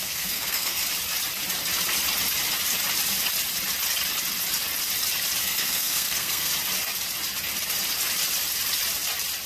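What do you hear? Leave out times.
Gusty storm wind buffeting the microphone.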